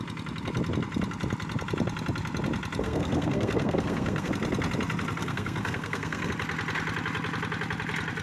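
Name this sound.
tractor engine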